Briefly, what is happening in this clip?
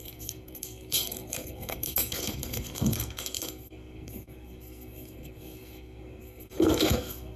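Plastic mailer packaging being torn open and crinkled, with paper and cardboard box packaging handled, in irregular bursts with pauses.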